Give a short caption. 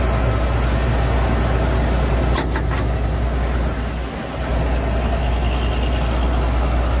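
John Deere 9650STS combine's diesel engine idling steadily, heard close up beside the machine.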